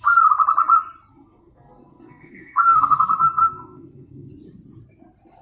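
Caged zebra dove (perkutut) cooing: two calls about two and a half seconds apart, each a clear note that breaks into a quick run of rapid pulsing coos.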